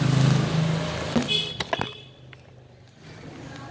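Rustling and a low hum for the first second and a half, then a few sharp clicks about one and a half to two seconds in as the ignition key of a Suzuki Access 125 scooter is turned off.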